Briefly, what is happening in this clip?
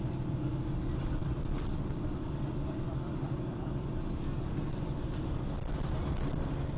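Mercedes-Benz Citaro city bus's rear-mounted diesel engine idling with a steady, loud low drone.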